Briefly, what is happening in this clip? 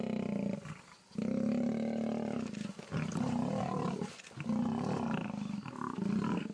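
Male lions and a downed Cape buffalo during a kill: a run of long, low calls, about five in a row with short breaks between.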